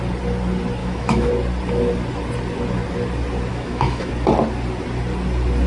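Cat eating from a ceramic plate of rice, fish and dry kibble: a few sharp clicks and clinks, the loudest about four seconds in, over a steady low hum.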